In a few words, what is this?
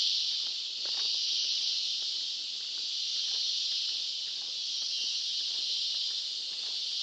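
insects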